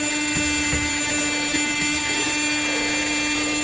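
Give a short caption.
Compressor of a homemade heat pump running with a steady hum, cooling hard enough to frost the evaporator coil.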